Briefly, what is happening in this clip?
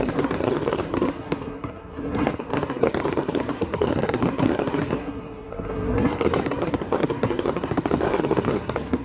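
Fireworks display: aerial shells bursting in a rapid, near-continuous barrage of bangs and crackle, with a few short lulls.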